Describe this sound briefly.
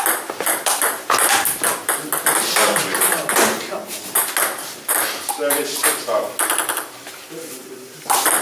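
Table tennis rallies: the ball clicking off the bats and bouncing on the table in quick succession, several rallies with short pauses between points.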